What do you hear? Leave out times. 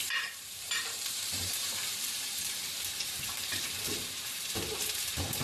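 Food frying in a pan.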